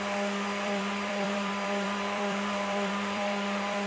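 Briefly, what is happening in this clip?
Worx WX822 electric detail sander with its brush motor running at a steady speed while sanding wood, fitted with the beaver-tail detail attachment and a fine 240-grit finishing pad.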